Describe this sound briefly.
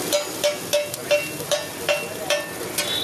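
Egg-coated paratha frying on a large flat griddle, sizzling steadily, while a metal spatula scrapes and taps on the griddle.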